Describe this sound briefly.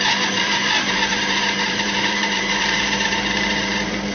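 Charnwood B250 bandsaw running with a steady motor hum while its blade cuts into a white melamine-faced chipboard board.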